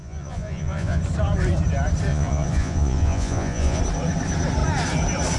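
A group of people talking at a distance over a steady low rumble, fading in from silence at the start.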